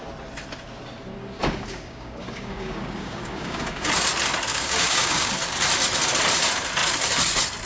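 Shopping cart rolling and rattling as it is pushed, with one sharp knock about one and a half seconds in. From about three and a half seconds in, a louder rushing noise full of quick rattles sets in as the cart rolls out onto concrete.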